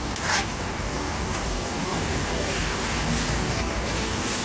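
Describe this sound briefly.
Stir-frying on a hot pan: a steady sizzle, with a few sharp clicks of a metal utensil against the pan.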